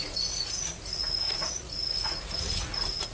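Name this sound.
cricket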